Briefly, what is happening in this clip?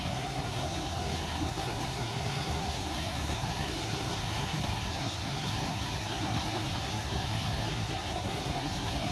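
Steady hum of the pump engines running the sand-dredging suction and the water jet, with the hiss of a high-pressure water jet spraying onto the sand. The engine hum shifts slightly in pitch a few times.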